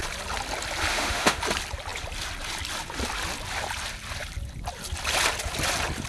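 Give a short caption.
Water sloshing and splashing irregularly as a woven bamboo basket of shrimp and small fish is dunked and swirled in shallow muddy river water to wash the catch.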